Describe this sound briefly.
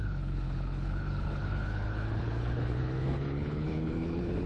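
2001 Kawasaki ZRX1200R's carbureted inline-four engine accelerating.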